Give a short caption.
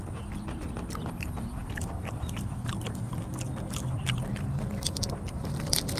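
Close-miked chewing of raw shrimp in spicy sauce.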